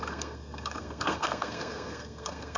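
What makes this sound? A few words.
hose clamp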